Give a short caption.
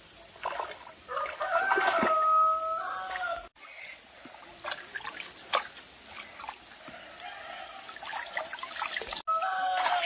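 Water splashing and sloshing in shallow muddy water as someone wades and gropes with hands and a hand net.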